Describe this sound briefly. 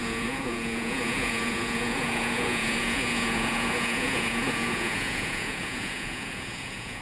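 Jet ski engine running hard, its pitch rising and falling again and again as the throttle is worked through the turns, over a steady rush of wind and spray.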